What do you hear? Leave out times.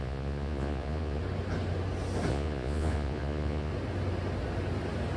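NJ Transit commuter train rolling past along the platform, a steady low rumble of wheels and running gear that grows louder throughout.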